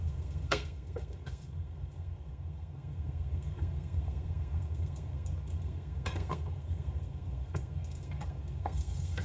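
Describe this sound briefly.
Wooden spatula and spoon scraping and knocking against a bowl, a plate and frying pans as fried rice is served out, a few sharp clicks spread through, over a steady low hum.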